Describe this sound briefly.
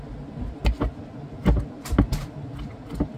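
Small kitchen knife cutting cherry tomatoes on a bamboo cutting board.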